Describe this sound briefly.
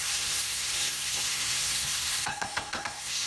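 Diced Canadian bacon sizzling in olive oil in a nonstick frying pan, with a steady frying hiss.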